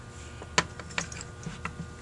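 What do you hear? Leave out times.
Small metal carburetor parts being handled and moved about on a rubber work mat: scattered light clicks and taps.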